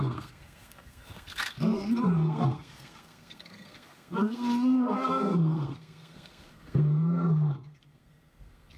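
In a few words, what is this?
lion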